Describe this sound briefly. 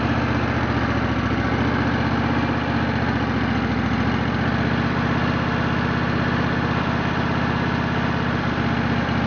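Wood-Mizer LX150 portable sawmill's engine running steadily.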